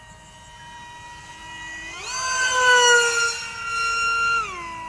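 The 2826 2700 kV brushless motor and 5x5 propeller of a foam RC Sukhoi model jet whining in flight. About two seconds in the pitch jumps up sharply and the sound grows louder. It holds high, then drops back down near the end.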